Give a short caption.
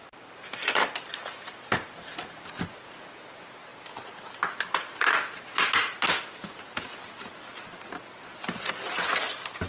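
Plastic casing of a Lenovo ThinkPad E550's display lid being handled and pried apart by hand: scattered clicks and snaps of plastic clips and panels, in clusters with quiet gaps between.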